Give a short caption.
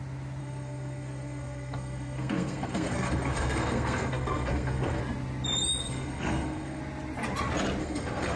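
Caterpillar 305.5E2 mini excavator's diesel engine running steadily while the hydraulics work the boom, bucket and blade. Repeated clanks and knocks come as the machine props itself up on its bucket and blade, tilts on its tracks and sets back down.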